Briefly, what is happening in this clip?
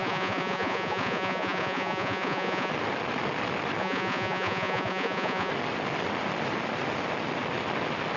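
Steady heavy rain, falling on a plastic tarpaulin overhead and on muddy ground, an even hiss with no break.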